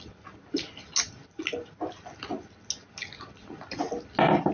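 Wet eating sounds: short, irregular chewing and lip-smacking noises, with a louder wet smack near the end.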